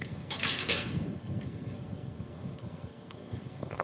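Metal spoon stirring a drink in a glass, clinking and scraping against the glass for about a second near the start as it stirs up sugar settled on the bottom.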